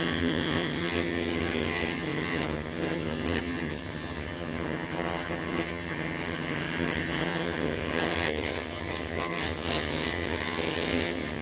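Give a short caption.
Yamaha YZ250 single-cylinder two-stroke motocross engine under riding load, its pitch rising and falling again and again as the throttle is opened and rolled off around the dirt track.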